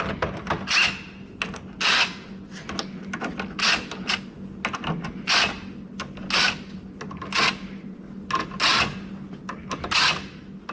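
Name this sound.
cordless drill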